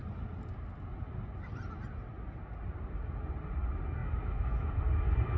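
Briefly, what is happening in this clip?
Jet airliner flying low overhead.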